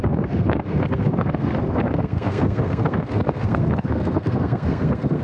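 Wind buffeting on a small action camera's microphone during a ride along a street, a steady low rumble with rapid irregular flutters.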